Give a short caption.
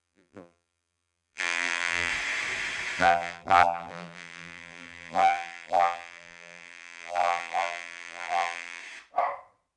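A dog barking about a dozen times, in short singles and pairs.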